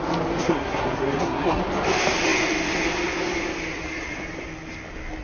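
A bicycle rolling past in an echoing concrete underpass: a tyre-and-chain rumble that swells to a peak about two seconds in and then fades away.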